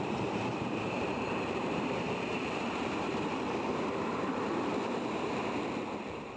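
Freight train of tank wagons rolling past close by: a loud, steady rush of wheels on rail with a high steady tone over it. It falls away abruptly near the end as the last wagon goes by.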